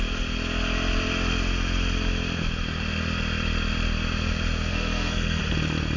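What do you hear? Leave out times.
Enduro motorcycle engine running under way, its pitch rising and falling repeatedly as the throttle is opened and closed through the gears.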